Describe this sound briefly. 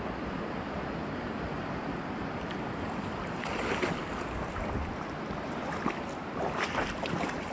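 Steady rush of river water over a shallow stony bed.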